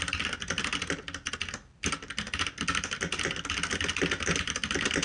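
Typing on a mechanical keyboard with brown switches: a quick, continuous run of key clacks, more clickety-clack, with a brief break near the start and another about one and a half seconds in.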